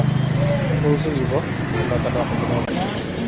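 Voices talking over a steady low hum of a vehicle engine running, which fades about halfway through.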